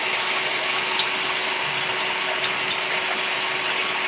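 Steady machine hum and hiss in a workshop, with a few light sharp clicks about a second to three seconds in as a small cut aluminum plate and a knife are handled over a table saw.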